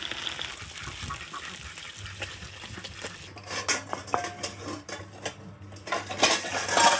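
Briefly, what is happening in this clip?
Small whole fish sizzling steadily in hot oil in an aluminium wok, with a metal spatula scraping as they are turned.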